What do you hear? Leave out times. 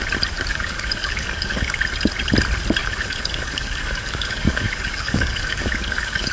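Water from a small spring creek trickling into a stainless steel cup held in the flow: a steady light splashing with scattered soft plops.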